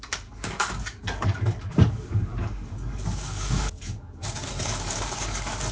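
Things being handled: scattered clicks and knocks, a louder knock about one and a half seconds in, then a steady rustling hiss through the second half.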